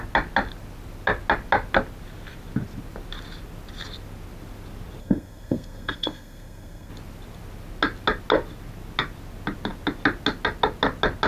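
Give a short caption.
A chisel chipping out old plywood and timber from a damp caravan floor.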